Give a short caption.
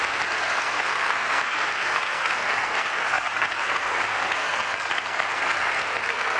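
A large audience applauding steadily at the close of a speech.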